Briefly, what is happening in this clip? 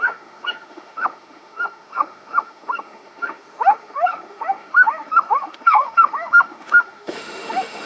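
Hunting dogs barking and yelping on a wild boar drive.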